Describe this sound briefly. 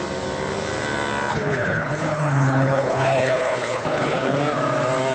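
Several two-stroke racing go-kart engines revving hard, their pitches rising and falling and overlapping as the karts accelerate, brake and pass.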